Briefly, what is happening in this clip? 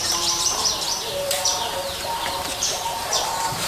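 Chickens clucking.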